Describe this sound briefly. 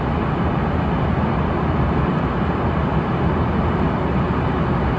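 Jet airliner cabin noise in flight: a steady rushing noise of engines and airflow.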